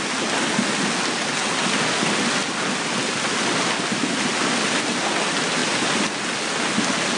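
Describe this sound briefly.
Heavy hail pelting paved ground and parked cars in a dense, steady patter of countless small impacts.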